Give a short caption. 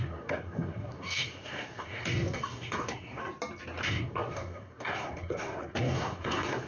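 Wooden spatula stirring and scraping in a metal kadai, with repeated irregular knocks against the pan, as water is worked into the fried masala paste to make the gravy.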